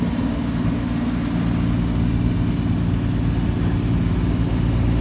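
Boat engine running at a steady speed, a low even drone with no change in pitch, under light water and wind noise.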